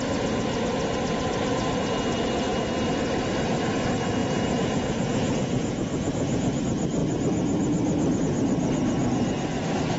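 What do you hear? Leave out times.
Helicopter running: a steady, loud noise of engine and rotors with a thin high whine.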